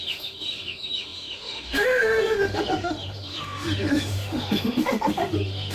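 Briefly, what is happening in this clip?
Chicks peeping in a fast, continuous high chorus of short falling chirps, over a low steady hum.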